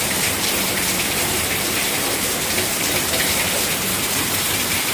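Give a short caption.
Steady heavy monsoon rain, drops splashing on a wet floor and on potted plants.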